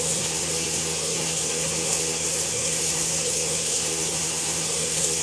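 Old SCM Group CNC woodworking machine running: a steady hum with a constant hiss, holding one pitch.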